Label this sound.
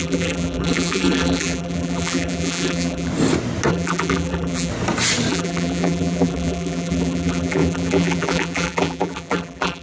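hammer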